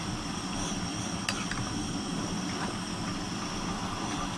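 Chicken and vegetable stir fry sizzling steadily in a pan, with one sharp tap about one and a half seconds in.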